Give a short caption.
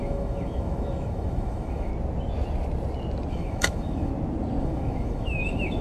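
Outdoor ambience.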